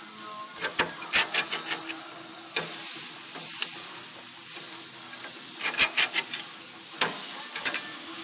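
Venison burger patties sizzling on a metal mesh grill grate while a metal spatula scrapes and clicks against the grate in two bursts, working loose a patty stuck to the grate. The sizzle grows louder about two and a half seconds in.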